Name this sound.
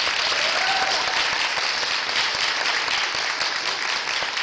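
audience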